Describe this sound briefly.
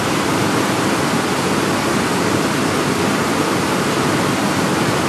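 Fast-flowing mountain river running over rocks: a steady, unbroken rush of white water.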